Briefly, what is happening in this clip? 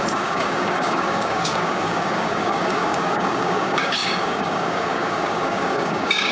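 Blacksmith's coal forge burning dry whole feed corn under its air blast: a loud, steady rush of air and fire.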